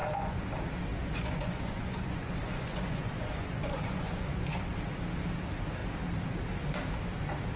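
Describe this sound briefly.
Puppies tussling over a sheet and a plastic water bottle on a tile floor: scattered clicks, crinkles and taps.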